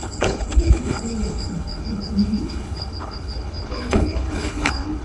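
Pickaxe striking into earth: a few sharp hits, the loudest just under half a second in and about four seconds in. Crickets chirp steadily throughout with a fast, high trill.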